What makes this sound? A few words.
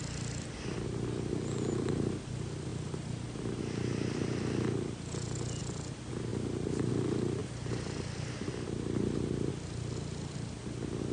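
cat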